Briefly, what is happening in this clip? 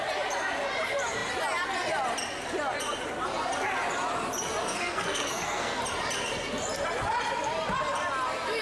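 Basketball bouncing on a hardwood gym floor amid voices of players and spectators, echoing in a large gym.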